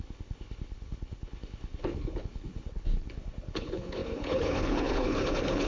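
Domestic sewing machine stitching with a very short stitch length. It runs slowly at first with a steady pulse of stitches, then speeds up and gets louder about halfway through, stopping near the end.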